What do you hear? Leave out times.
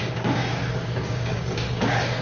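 Weighted pull-ups on a doorway pull-up bar with about 35 pounds of weight: scattered metallic clinks and knocks from the weight and the bar as the reps go, over a steady low hum.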